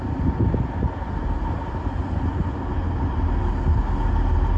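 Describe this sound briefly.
DB Class 612 diesel multiple unit running slowly and drawing to a stop, its diesel engines humming steadily.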